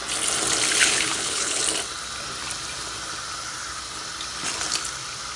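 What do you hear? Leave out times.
Bathroom sink tap running into soapy water while a foam sponge is scrubbed and squeezed in the suds, with several louder stretches of squelching and splashing.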